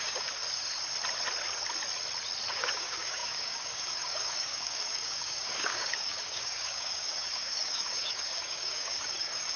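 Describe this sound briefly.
Steady high-pitched insect chorus, with soft water sloshing and a few small splashes from wading through shallow stream water.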